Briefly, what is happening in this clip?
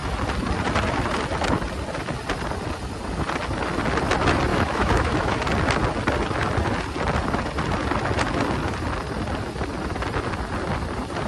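Wind rushing and buffeting over the microphone of an open 1932 Ford roadster driving at road speed, with the car's running noise underneath.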